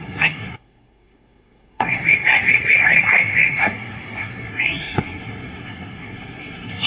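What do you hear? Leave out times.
Small birds chirping.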